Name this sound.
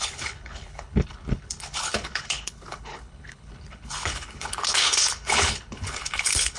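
slime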